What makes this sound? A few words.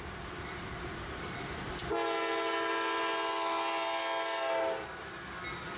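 train horn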